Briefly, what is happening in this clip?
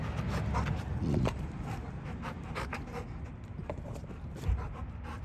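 Rottweiler panting close up, with short irregular clicks and scuffs.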